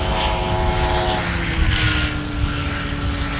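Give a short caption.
A propeller-driven light aircraft engine drones steadily.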